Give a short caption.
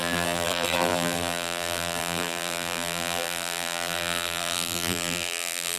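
Steady hissing noise at a freight car coupler under repair.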